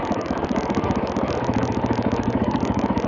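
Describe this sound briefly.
KTM 450 EXC single-cylinder four-stroke enduro engine running at low revs while ridden slowly over a rough stony track, with clatter from the tyres and bike over the rocks.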